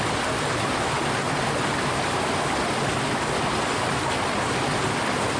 種瓜坑溪, 埔里鎮桃米里, Taiwan - Stream sound
Stream sound
Zoom H2n MS+XY
Puli Township, Nantou County, Taiwan